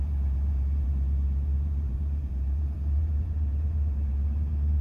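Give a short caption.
Bus engine and drivetrain running while driving slowly, heard from inside the cab.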